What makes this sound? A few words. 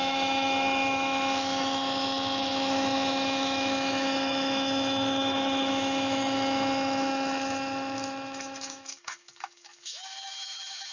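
sanding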